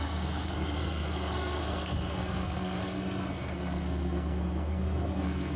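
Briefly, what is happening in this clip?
Diesel engines of a tracked excavator and a Massey Ferguson tractor running steadily while the excavator digs soil and loads it into the tractor's trolley. A few sharp knocks cut through.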